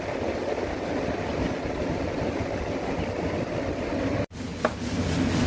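Steady low rumbling hum of machinery-like background noise, broken by a sudden dropout almost four and a half seconds in and followed by a single sharp click.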